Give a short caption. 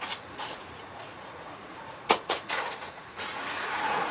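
Hands handling compost and a small plastic pot: scattered light taps and rustles as cuttings are set and firmed in.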